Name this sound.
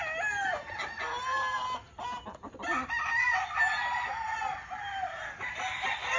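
rooster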